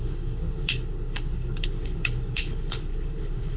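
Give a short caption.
Oil sizzling in a miniature iron kadai over a tiny wood fire as spices go in.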